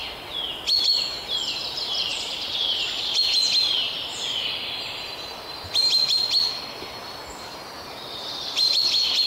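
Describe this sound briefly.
Birds chirping.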